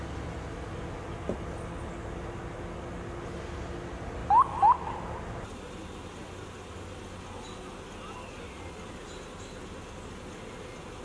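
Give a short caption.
Steady low hum of stopped vehicles' engines running.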